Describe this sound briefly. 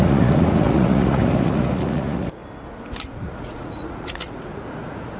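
Train running by at close range, its wheels clattering over the track.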